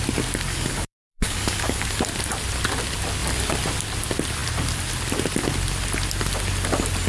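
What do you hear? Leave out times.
Steady rain falling on a hard surface, a continuous hiss scattered with individual drop ticks.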